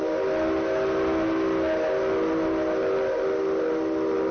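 C57 steam locomotive's whistle in one long blast: a steady chord of several low tones over a strong hiss, starting abruptly.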